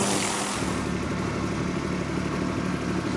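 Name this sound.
tractor engine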